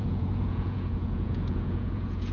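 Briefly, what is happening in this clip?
A Dodge car's engine running steadily at low speed, heard from inside the cabin as the car is parked.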